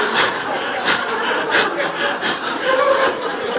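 Church congregation laughing and chuckling together at a joke, many voices at once.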